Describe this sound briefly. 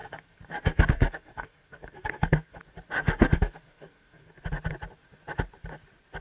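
A camera mounted on a riding helmet rubbing and clicking against the helmet in about eight irregular scratchy bursts. The camera is a bit heavy for the rider's helmet and shifts as she rides.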